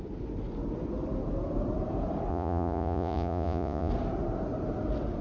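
A steady engine-like rumble that fades in at the start, with a droning note that climbs slightly and then eases off.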